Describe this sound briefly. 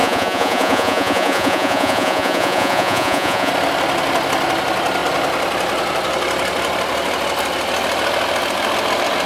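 Diesel engines of classic semi tractors running as the trucks drive slowly past one after another.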